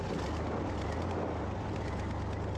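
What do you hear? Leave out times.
Airboat engine and propeller running loud, with a steady low drone and wind buffeting the microphone.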